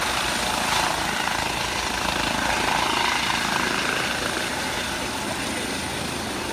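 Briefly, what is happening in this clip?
Police helicopter's rotor and turbine engine, loud and steady as it flies low overhead and comes down to land, the pitch sliding slowly as it moves.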